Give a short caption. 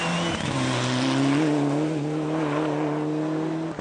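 Mitsubishi Lancer Evolution rally car's engine running hard at a steady pitch.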